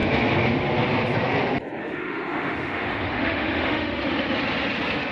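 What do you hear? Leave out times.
Jet engine noise from a formation of Red Arrows BAE Hawk jets flying over, loud and steady.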